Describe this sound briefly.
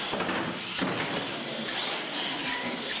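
Radio-controlled monster trucks launching and racing flat out across a concrete floor: motors and drivetrains running hard with tires rushing on the concrete.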